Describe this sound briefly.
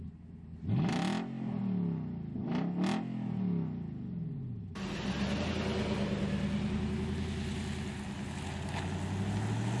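2015 Nissan Titan's 5.6-litre VK56 V8 revving again and again through a louder cat-back exhaust with a smaller replacement muffler, its pitch rising and falling with each rev.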